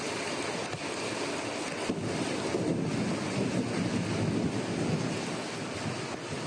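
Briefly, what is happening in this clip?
Heavy monsoon rain pouring steadily onto leaves.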